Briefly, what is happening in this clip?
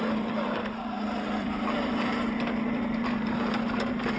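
Radio-controlled dump truck's electric motor and gearbox running with a steady hum and rattle.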